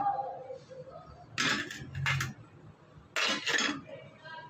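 A spoon clinking and scraping against a hammered metal pot while stirring milk and rice for kheer. The clinks come in a few quick groups, the first with a short metallic ring.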